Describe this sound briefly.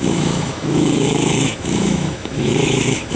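Orange tabby cat purring steadily.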